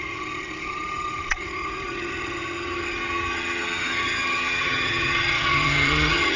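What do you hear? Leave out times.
Dirt bike engine accelerating hard through the gears while towing a longboarder. Its pitch climbs and drops sharply at three upshifts over a building rush of road and wind noise.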